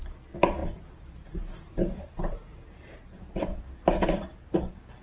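A tapered wooden pouf leg being turned by hand onto its threaded bolt in a metal mounting plate: a string of short, irregular clicks and knocks.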